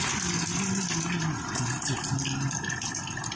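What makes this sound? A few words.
rain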